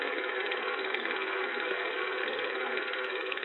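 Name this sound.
motor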